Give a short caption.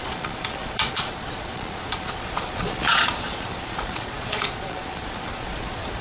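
Small scattered clicks and scrapes of a screwdriver turning the screw that fastens a plastic strain-relief clamp onto a Sonoff Basic smart switch's housing.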